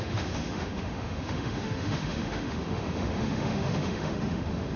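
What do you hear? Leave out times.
Empty covered hopper cars of a grain train rolling past close by: a steady rumble of steel wheels on rail with continuous clicking and clatter from the wheels.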